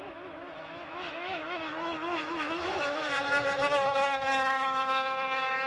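Racing jet boat's engine running at high revs as the boat speeds past across the water. Its pitch wobbles up and down for a couple of seconds, then holds high and steady.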